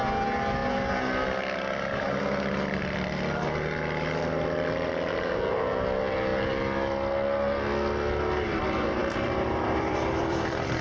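Racing motorcycle engines running on the circuit, several engine notes at once holding and gliding in pitch, one dropping in pitch about eight and a half seconds in. Wind rumbles on the microphone underneath.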